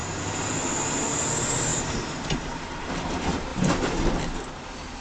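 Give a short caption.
A large vehicle's engine and tyre noise heard from its cab as it drives on a wet road, a steady low hum.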